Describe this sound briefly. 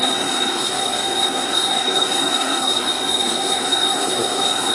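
Metal lathe running while a boring bar takes a light cut inside a steel DOM tube held in a four-jaw chuck: a steady machine sound with a high whine.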